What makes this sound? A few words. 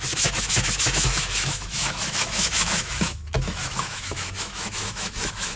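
scraping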